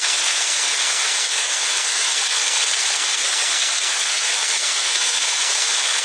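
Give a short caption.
Steady rain falling, a continuous even hiss.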